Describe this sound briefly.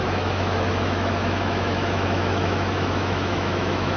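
Hydraulic press power unit, its electric motor and pump running steadily: a low hum with an even hiss over it.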